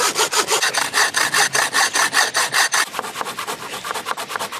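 Hand saw cutting through a log in quick, even back-and-forth strokes, about five a second; after about three seconds the strokes come faster and lighter.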